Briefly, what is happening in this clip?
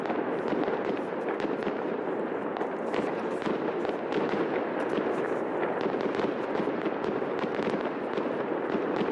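Aerial fireworks bursting, with pops and bangs and the crackle of shells.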